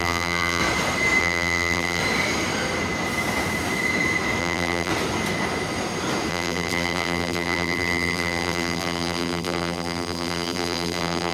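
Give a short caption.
New York City subway train running through the station, its steel wheels squealing on the rails in long, high, shifting tones over a steady rumble.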